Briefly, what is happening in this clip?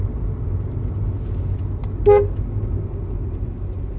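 Steady low rumble of a Volkswagen Vento TSI's engine and tyres, heard from inside the cabin while driving.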